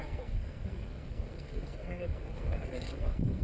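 Low wind rumble on the microphone, with faint voices talking a little way off; no engine is running.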